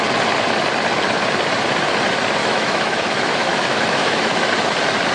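Mine machinery running steadily: an even engine drone with a hiss over it, with no blasts or other sudden sounds.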